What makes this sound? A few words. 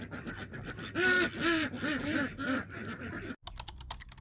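duck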